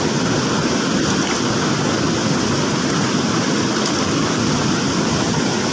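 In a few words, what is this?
stream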